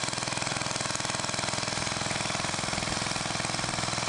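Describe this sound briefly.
1947 Clifford Mk1 two-wheel tractor's J.A.P. engine running steadily under load while ploughing, with a fast, even firing beat.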